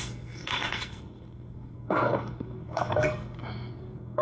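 The hiss of an aerosol can of Pam cooking spray cuts off at the very start. Then comes metal cookware being handled: a quick run of three clicks, then a few separate clinks and knocks, some ringing briefly.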